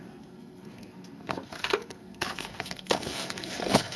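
Packaging rustling and crinkling as kit parts are lifted out of a foam-lined box: quiet at first, then irregular crackles and rustles from about one and a half seconds in, growing louder toward the end.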